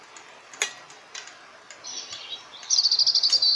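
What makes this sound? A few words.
bird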